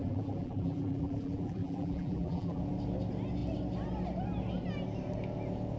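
Keyboard holding a steady low chord of several sustained notes, with a few faint short chirps higher up about midway through.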